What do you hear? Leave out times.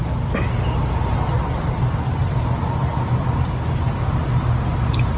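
Outdoor background: a steady low rumble with faint, short, high bird chirps scattered through it, several of them.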